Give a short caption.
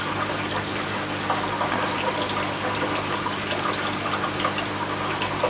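Aquarium water trickling and splashing steadily over a low, even motor hum from the tank's filter or pump, with small scattered drip-like ticks.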